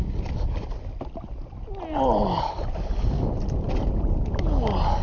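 Wind buffeting the microphone on a kayak out on open water, a dense low rumble. About two seconds in and again near five seconds, a short sound slides down in pitch.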